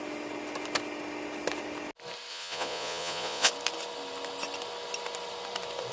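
Diagonal cutters snipping plastic parts off a robot kit's sprue: a few scattered sharp clicks, the loudest about three and a half seconds in, over a faint steady hum.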